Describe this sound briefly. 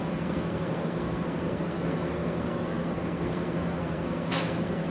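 A steady low mechanical hum with several steady tones.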